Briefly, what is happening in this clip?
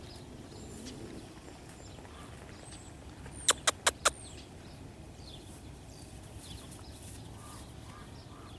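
Outdoor ambience.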